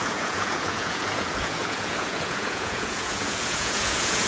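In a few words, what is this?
stream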